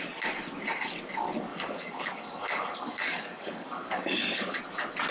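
Knife and fork clicking and scraping against a plate while cutting a ribeye steak: a string of irregular sharp clicks, with a short scrape about two-thirds of the way through.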